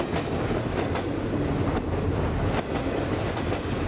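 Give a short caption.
Railroad flatcars of a long freight train rolling past close by: a steady rumble of steel wheels on rail with a constant run of clicks and clacks from the wheels on the track.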